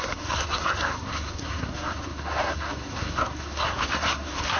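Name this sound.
dog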